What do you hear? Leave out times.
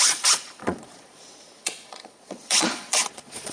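A cordless Hitachi drill driver backing screws out of a plywood crate panel in short trigger bursts.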